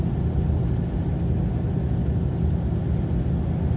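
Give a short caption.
Steady low road and engine drone heard inside a car's cabin while cruising at highway speed.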